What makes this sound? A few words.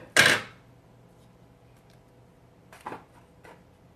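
scissors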